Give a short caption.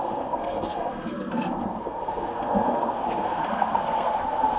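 Pool water heard from underwater through a camera's housing: a steady, muffled rush of water with occasional faint clicks as swimmers kick and tussle nearby.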